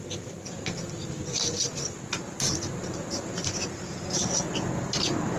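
Strips of young coconut leaf crackling and rustling as they are folded and pulled through one another in weaving, an irregular string of sharp crisp clicks and scrapes, loudest about one and a half seconds in.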